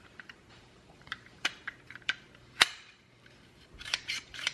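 Plastic handheld cheese grater giving a few separate sharp clicks and taps as it is handled, the loudest about halfway through. Near the end, cheese is grated on its larger blade in quick regular rasping strokes, several a second.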